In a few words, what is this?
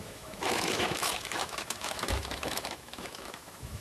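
plastic packaging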